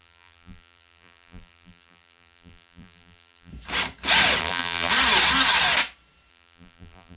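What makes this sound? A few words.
electric drill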